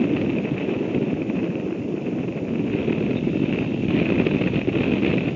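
Wind noise on an outdoor microphone, with a steady high-pitched drone behind it.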